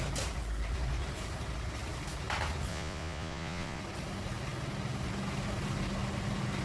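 Low steady rumble of a vehicle engine running nearby, with two sharp clicks, the louder one a little over a third of the way in.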